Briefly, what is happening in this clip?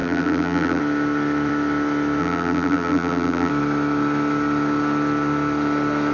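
Small outboard motor running steadily at cruising speed, driving a small boat across the water; its pitch holds constant throughout.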